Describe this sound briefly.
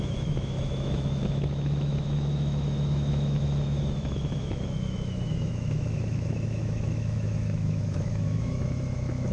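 Motorcycle engine running while being ridden, loud and continuous.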